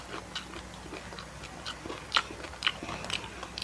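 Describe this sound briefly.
Close-up crunching and chewing of crispy deep-fried chicken skin, a run of sharp crackles.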